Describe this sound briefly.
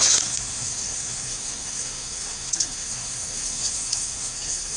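Wood campfire crackling.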